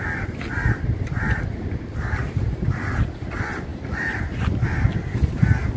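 A crow cawing over and over in a steady run, about three caws every two seconds.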